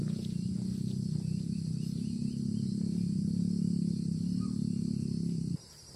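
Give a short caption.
Insects trilling steadily in the hillside vegetation.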